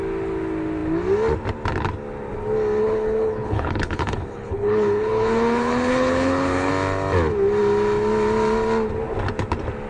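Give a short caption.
Aston Martin DBS Superleggera's twin-turbo V12 through a Quicksilver Tian sport exhaust, heard from the back of the car as it pulls hard through the gears.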